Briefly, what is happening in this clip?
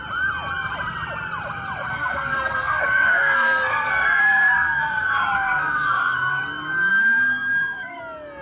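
Several police car sirens wailing at once over the rumble of passing vehicles.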